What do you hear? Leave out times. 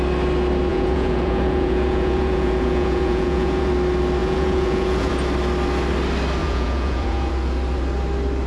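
Concrete pump and ready-mix mixer truck running steadily together, with concrete feeding from the truck into the pump's hopper.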